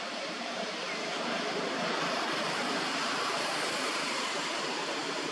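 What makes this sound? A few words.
ambient noise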